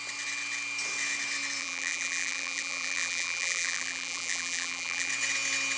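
Dremel rotary tool with a conical grinding stone running steadily as it grinds down a great horned owl's talon.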